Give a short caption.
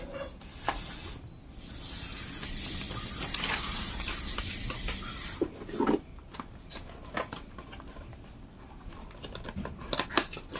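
Cardboard box packaging being handled by hand: a foam sheet, a folded paper manual and plastic wrap rustling and sliding, in long stretches of hiss-like rustling with scattered light taps and clicks.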